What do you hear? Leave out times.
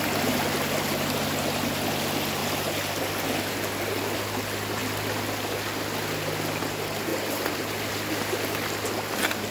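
A shallow, rocky river running over stones and riffles: a steady rush of flowing water.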